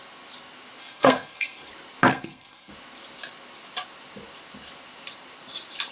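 Large scissors and a card strip being handled on a wooden table: two sharp clacks about a second apart, then faint rustling and small taps as the strip is fitted into a picture frame.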